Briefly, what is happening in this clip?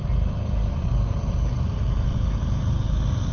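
Saito 84 three-cylinder radial engine of a large scale model warplane running steadily and evenly, throttled back on the landing approach.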